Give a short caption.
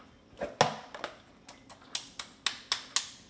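A whole raw chicken being cut up with a kitchen knife on a plastic cutting board: scattered knocks and clicks of the knife, board and handling.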